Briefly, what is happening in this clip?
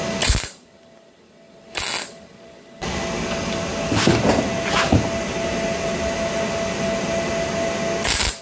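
MIG welder arc crackling in short beads as weld is built up on the worn corners of a motorcycle gearbox gear's engagement teeth.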